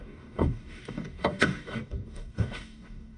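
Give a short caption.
Jeep Gladiator hood being unlatched and raised: a string of about six sharp clunks and knocks.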